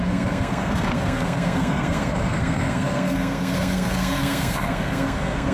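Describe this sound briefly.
Large Caterpillar hydraulic excavator's diesel engine running steadily under load.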